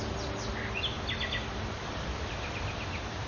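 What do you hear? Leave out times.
Scattered short, high chirps of small birds over a steady low outdoor rumble like wind on the microphone.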